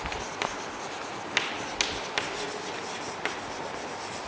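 Chalk writing on a chalkboard: faint scratching of the chalk across the board with light, irregular taps as it touches down on each stroke.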